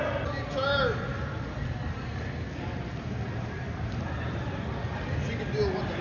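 Voices in a large indoor training hall: two short calls about a second apart at the start and another near the end, over a steady background murmur.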